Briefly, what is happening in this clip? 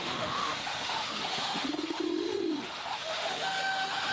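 Low cooing bird calls.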